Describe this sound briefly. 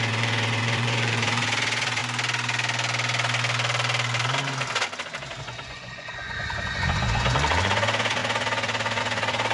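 Toyota 1JZ inline-six engine running with a knock, which the owner takes for a serious rod knock.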